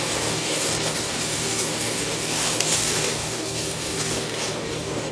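Arc welding on steel tubing: a steady crackling hiss over a low electrical hum.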